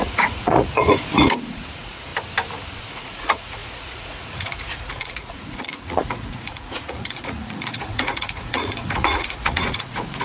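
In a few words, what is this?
ratchet wrench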